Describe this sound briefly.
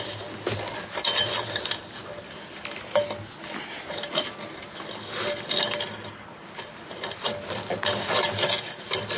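Plain fencing wire being wrapped by gloved hands around a galvanised steel strainer post to tie it off: irregular rubbing and scraping of wire on metal, with many small clicks and ticks.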